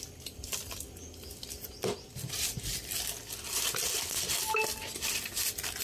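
Plastic phone cases being handled and set down on a table: one sharp click about one and a half seconds in, then rustling and light clattering. The sound stops dead for a moment near the end.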